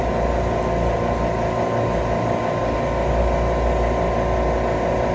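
Air-conditioner outdoor unit running with a steady hum and several steady tones over a low rumble.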